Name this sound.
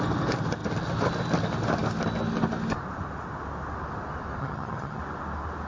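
ambient noise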